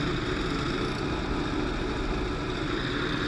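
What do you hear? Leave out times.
Demolition derby car engine running hard from onboard.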